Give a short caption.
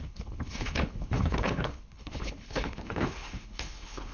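A glossy paper poster, folded very small, being unfolded by hand: paper rustling, with many irregular crackles and sharp clicks as the fold lines open.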